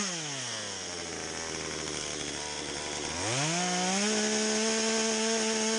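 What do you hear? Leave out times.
Two-stroke Stihl chainsaw with a carving bar, cutting into a spruce log.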